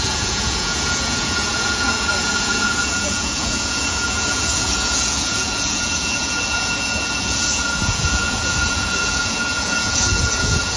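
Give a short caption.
BR Standard Class 9F steam locomotive standing at rest, steam hissing steadily from it with a thin, steady high-pitched tone running through the hiss.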